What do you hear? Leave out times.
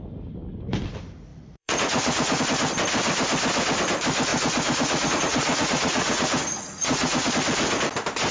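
Ship-mounted heavy machine gun firing long, rapid bursts of automatic fire.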